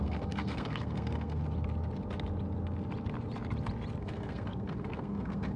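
Chicks pecking at crushed grain in a plastic feeder: quick, irregular tapping clicks over a steady low hum.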